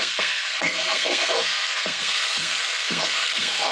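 Onions, garlic, chillies and ground masala sizzling in hot oil in a metal kadai, with a metal ladle stirring and scraping the pan and one sharp clink of ladle on pan about a second in.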